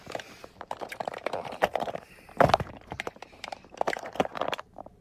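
Handling noise of a phone being gripped and moved about: fingers and skin rubbing on the microphone, with scattered clicks and crackles and one louder knock about two and a half seconds in.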